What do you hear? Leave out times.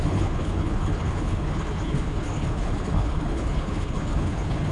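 Stock car's V8 engine running hard at speed, heard loud from inside the cockpit.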